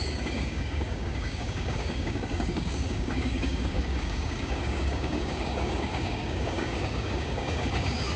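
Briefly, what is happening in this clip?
Freight cars of a Florida East Coast Railway train rolling past at trackside: a loud, steady rumble of steel wheels on rail, with brief high wheel squeals here and there.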